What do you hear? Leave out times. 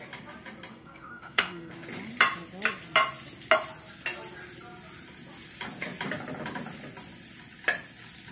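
Oil sizzling steadily in a wok as food fries.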